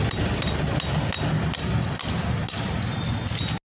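Sharp, hammer-like taps at an uneven pace, about two to three a second, over a steady low rumble; the sound cuts off suddenly near the end.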